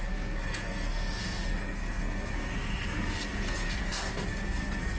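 A steady low mechanical hum, like a motor or fan running, with a few light knocks; the loudest knock comes about four seconds in.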